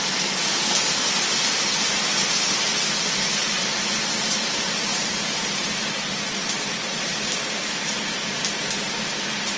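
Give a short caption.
Water poured into a hot, dry frying pan on the hob, hissing and sizzling as it flashes to steam. The loud hiss starts suddenly and slowly dies down as the pan cools and the water boils off.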